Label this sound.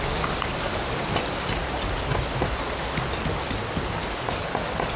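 river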